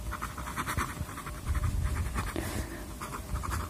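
Pen writing on paper: faint, quick scratchy strokes as words are handwritten.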